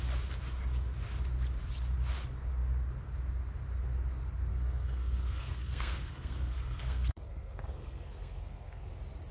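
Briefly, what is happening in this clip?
A steady, high-pitched chorus of insects drones on throughout, over a low rumble and scattered small clicks and rustles.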